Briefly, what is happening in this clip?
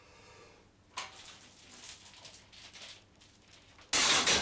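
Metallic jangling and clanking from a loaded barbell and its hanging chains.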